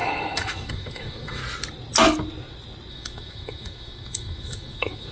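Plano multi-tool being handled, then one sharp click about two seconds in as its saw blade is pulled out and snaps open, followed by a few faint ticks.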